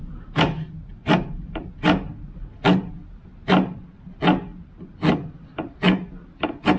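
Pencil scratching hatch lines across a wooden board: about a dozen short strokes, roughly one every three quarters of a second, shading the waste area of a finger notch to be cut out.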